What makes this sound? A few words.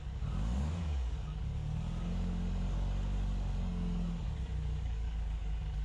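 car engine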